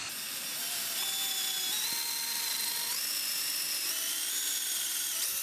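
A cordless drill boring a hole through the metal side wall of a scooter deck. Its motor whine climbs in pitch in a few steps, then stops abruptly near the end once the bit is through.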